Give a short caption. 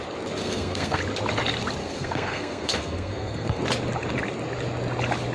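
River water sloshing and splashing in the shallows at the bank, over a steady low rushing background, with a few sharp clicks scattered through it.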